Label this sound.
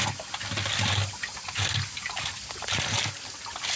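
RC car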